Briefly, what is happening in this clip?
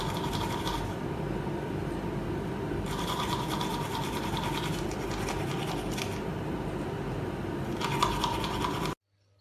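Amazon parrot's beak clicking and rattling against a metal clip and the bars of its cage, in irregular sharp clicks.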